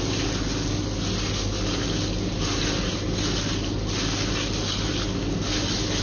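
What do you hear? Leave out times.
Plastic-gloved hands kneading sliced raw beef in bulgogi marinade in a glass dish: irregular wet squishing of the meat and liquid, with rustling of the plastic gloves.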